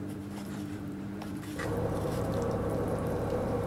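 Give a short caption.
Knife cutting meat and skin away from a pig's head, with soft wet squishing, over a steady low hum.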